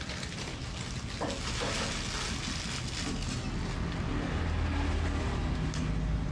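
Road traffic passing on the street: a motor vehicle's low engine rumble grows louder in the second half. A single sharp click is heard about five and a half seconds in.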